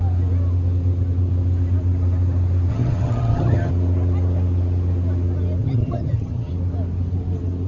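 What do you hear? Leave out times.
A small passenger boat's engine running at a steady low drone.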